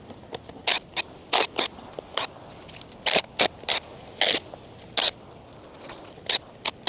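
A dozen or so short, irregular crunching scrapes as the wooden form is worked loose from the edge of a freshly cured concrete slab.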